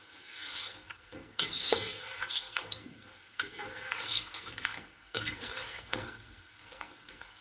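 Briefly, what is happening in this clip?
Mutton chops sizzling in a granite-coated wok while a spatula stirs them with tomatoes and spices, scraping and knocking against the pan in irregular strokes.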